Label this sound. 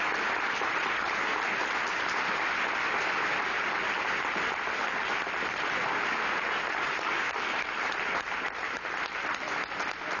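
applause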